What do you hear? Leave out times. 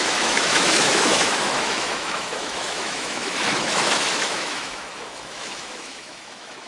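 Ocean surf.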